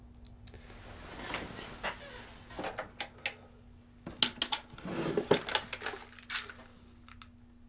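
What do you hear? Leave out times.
A plastic pill bottle being handled and opened, with pills rattling and clicking, mixed with the rustle of bedsheets. The noises come in irregular bursts with sharp clicks, over a faint steady hum.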